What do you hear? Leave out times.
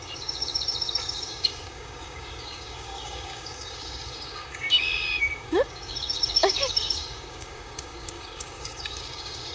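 Outdoor rural ambience with birds calling.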